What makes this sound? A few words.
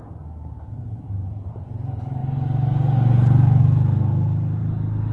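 vehicle engine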